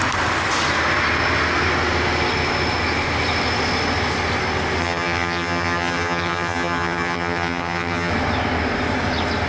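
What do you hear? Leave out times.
ÖBB class 2143 diesel-hydraulic locomotive running steadily under power as it hauls its train past.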